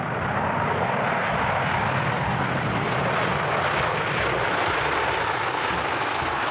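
Airbus A380's four turbofan engines during touchdown and rollout on a wet runway: a steady, loud rushing jet noise with a faint whine and a low rumble.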